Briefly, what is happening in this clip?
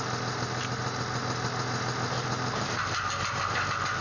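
PTO-driven wood chipper and the engine powering it, running steadily.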